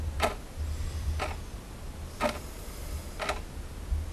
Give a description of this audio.
On the second floor, Clock sound, Zoom H6 M/S